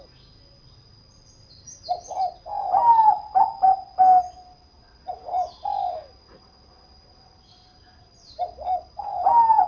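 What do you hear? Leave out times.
Zebra dove of the Bangkok perkutut strain singing.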